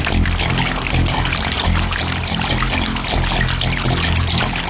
Srem, Andrews house, rumbling drainpipe during storm
Srem, Poland